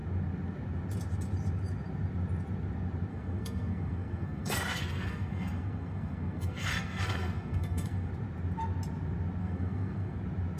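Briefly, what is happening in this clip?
Steady low roar of the glassworks furnace burners.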